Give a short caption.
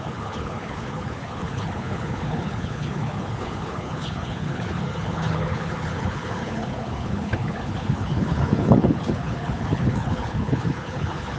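City street traffic.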